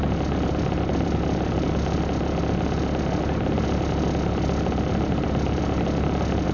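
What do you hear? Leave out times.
Caterpillar C13 ACERT diesel engine of a 2007 MCI D4500CL coach running steadily with a low drone, heard from on board.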